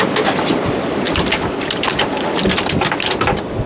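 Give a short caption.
Freshly caught pompano flopping and slapping on a fiberglass boat deck, a rapid, irregular patter of taps over steady wind and water noise.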